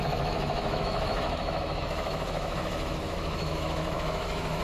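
Light two-bladed helicopter climbing away after lift-off, its rotor beat and engine loud and steady, easing a little after about two seconds.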